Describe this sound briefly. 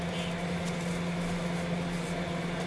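Hands rubbing and crumbling loose baking soda powder: a soft, continuous rustling with small faint ticks, over a steady low hum.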